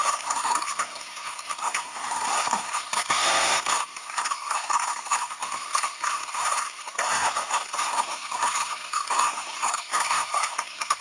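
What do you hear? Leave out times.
Wind buffeting the microphone and water rushing along the hull of a 1962 Sunfish sailing dinghy under sail in strong gusts: a loud, continuous rush that rises and falls quickly.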